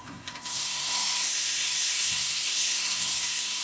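Marinated fajita meat sizzling as it is laid onto hot laser-cut grill grates over a wood fire. The sizzle starts suddenly about half a second in and then holds steady and loud.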